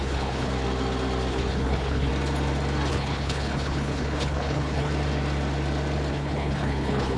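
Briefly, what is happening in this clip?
Solis 22 compact tractor's Yanmar diesel engine running steadily under load while driving a Zeppelin Kalahari 125 flail mulcher shredding grass and weeds.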